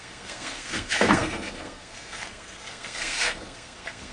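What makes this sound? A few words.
scraping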